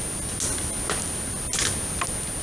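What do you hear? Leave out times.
Moose calling.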